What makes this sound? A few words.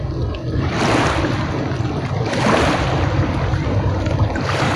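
waves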